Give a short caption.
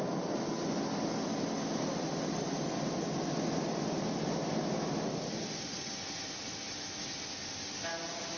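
Milling machine cutting the workpiece: a steady hum over grinding machining noise.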